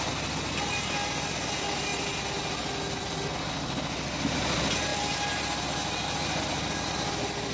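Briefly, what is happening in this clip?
Home-built bandsaw mill running and ripping a teak slab, a loud steady machine noise with a high cutting hiss that fades and returns several times as the blade goes in and out of the wood.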